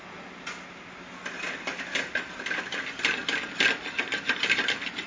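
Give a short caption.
Steady hum of a commercial kitchen's ventilation.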